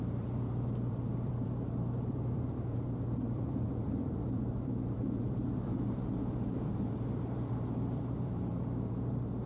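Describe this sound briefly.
Engines of the JR Miyajima ferry running with a steady low hum while its propellers churn the water as it manoeuvres alongside the pier to berth.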